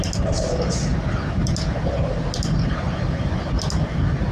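Sharp clicks, about five over a few seconds, several coming in quick pairs, over a low steady room rumble.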